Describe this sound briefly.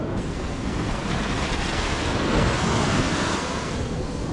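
Ocean surf washing in over the sand.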